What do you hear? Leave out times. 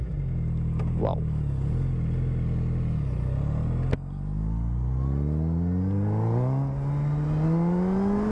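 Suzuki Hayabusa Gen 3's 1340 cc inline-four engine idling steadily.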